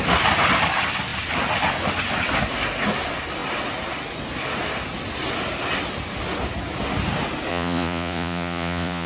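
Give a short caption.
High-pressure washer lance spraying water over a car's body panels and wheels, rinsing off snow foam: a steady hissing spray that swells louder now and then as the jet moves.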